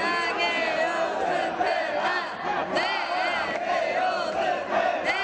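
A festival audience shouting and yelling, many voices overlapping, with high-pitched calls rising and falling.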